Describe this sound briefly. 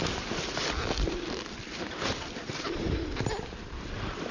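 Dry cut branches and brush crackling and snapping under a dirt bike's tyres and scraping along the bike as it rolls down a littered trail, with many irregular sharp clicks and knocks.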